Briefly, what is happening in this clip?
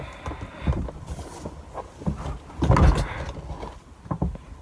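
Scattered soft thumps and rustles of a person moving about and sitting down close to the microphone.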